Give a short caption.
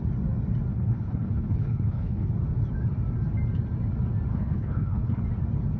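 Steady low rumble inside the passenger cabin of an Airbus A330-300 on descent to land: engine and airflow noise, even throughout.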